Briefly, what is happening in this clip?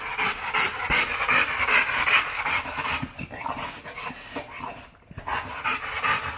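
American bulldog panting hard and fast, out of breath after a run of about 2.5 to 3 miles.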